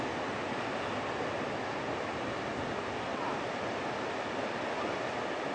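Ocean surf breaking and washing, a steady even hiss with no single crash standing out.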